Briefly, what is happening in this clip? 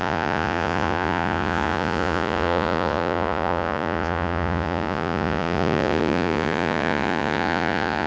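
Steady highway traffic noise: cars and trucks running past on the road, with engine tones now and then rising above the tyre noise.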